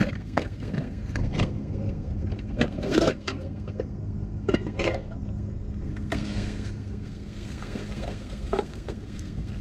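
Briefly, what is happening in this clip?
Camping gear being handled by hand: a bag's buckle and flap worked open and an aluminium mess tin taken out.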